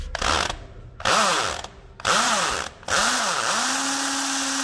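Electric drill with a triangle-shank multi-purpose carbide bit boring into a concrete floor. It is squeezed in three short bursts, its pitch rising and falling with each, then held at a steady speed for about two seconds, the bit grinding in the concrete.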